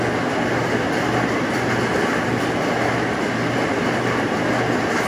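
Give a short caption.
Steady machine hum and whir with a low, evenly pulsing drone, unchanging throughout.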